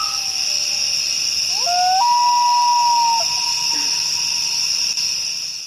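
Common loons wailing: long, held, whistled notes that jump up in pitch, two voices overlapping, over a steady high-pitched insect chorus. The sound fades out near the end.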